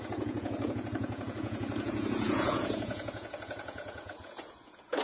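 Small motorbike engine running at low speed with a steady low putter, swelling louder about halfway through. The engine sound fades away in the last couple of seconds, followed by a sharp click.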